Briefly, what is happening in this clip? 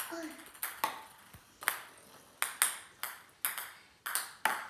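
Ping pong balls batted with a paddle and bouncing on a hardwood floor: a busy run of sharp light clicks, with many balls' bounces coming quicker and fainter as they die away.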